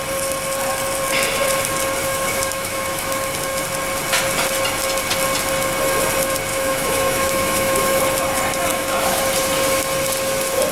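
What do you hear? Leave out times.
Automated arc welding on a Kistler pipe-welding machine, running a seam around a lobster-tail pipe elbow: a steady crackling hiss from the arc with a constant whine underneath.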